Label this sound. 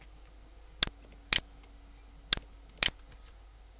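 computer mouse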